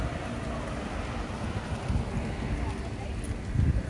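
Uneven low thumps of footsteps and handling as a hand-held camera is carried across grass, over faint background voices outdoors.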